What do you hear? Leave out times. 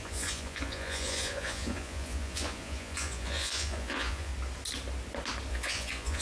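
Close-miked mouth sounds of eating pickled raw crab: chewing, sucking and biting, with sharp wet clicks and crunches.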